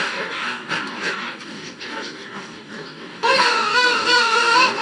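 Emperor penguin colony calling: several overlapping calls, then about three and a half seconds in one loud warbling call that lasts about a second and a half.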